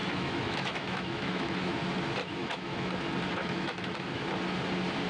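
Plastic motorcycle fairing panels being pressed and clipped back onto the frame, giving about six sharp clicks in pairs, over a steady machine hum.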